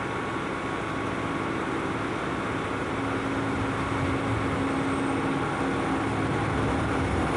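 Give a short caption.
JR Hokkaido H100 diesel-electric railcar's engine running and growing louder, with a high whine that slowly rises in pitch.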